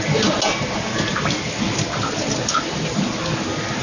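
A small metal cup scooping hot sugar syrup from a metal pot, with one sharp clink about half a second in and a few softer ticks and knocks of metal on metal.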